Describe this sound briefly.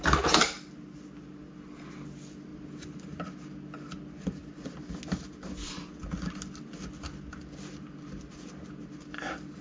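Hands working at dishwasher wiring and at a plastic part held on by metal gripper clips. Scattered small clicks and rustles of wires and plastic.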